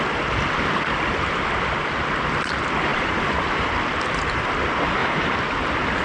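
Steady rush of river water flowing past the bank, an even hiss with no rhythm. A single small click sounds about two and a half seconds in.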